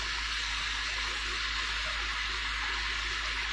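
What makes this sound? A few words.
frying meat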